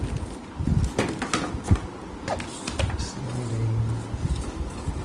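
Scattered light clicks and knocks at irregular times, with a brief low hum a little past the middle.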